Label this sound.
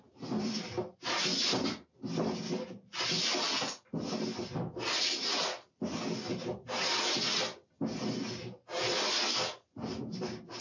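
hand plane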